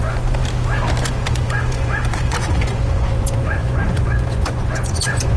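Thin plastic water jug crackling and clicking in the hands as a phone is pushed into it, over a steady low hum.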